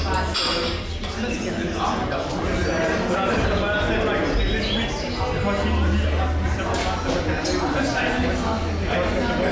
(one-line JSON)
{"title": "Cafe Kirsche, Böckhstraße, Berlin - cafe ambience", "date": "2018-02-10 15:35:00", "description": "Saturday afternoon, Cafe Kirsche, former pharmacy, corner Kottbusser Damm / Boeckhstr., one of the many new stylish cafes in this neighbourhood, crowded cafe ambience\n(Sony PCM D50, Primo Em172 mics)", "latitude": "52.49", "longitude": "13.42", "altitude": "37", "timezone": "Europe/Berlin"}